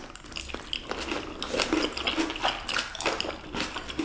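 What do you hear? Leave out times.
Close-miked biting and chewing of fresh baby green grapes pulled off the bunch by mouth. Two eaters make juicy pops, crunches and wet squishes in a dense, irregular stream of small clicks.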